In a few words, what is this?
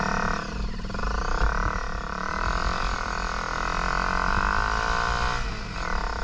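dirt bike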